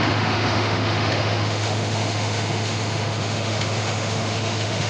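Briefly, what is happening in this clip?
Engine of a Timberwolf tracked wood chipper running steadily with a low hum.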